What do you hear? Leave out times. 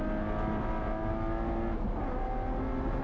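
A 1994 BMW 325is's S52 straight-six engine at racing load, heard from inside the cabin. Its note climbs steadily through each gear and drops at each gear change, over and over.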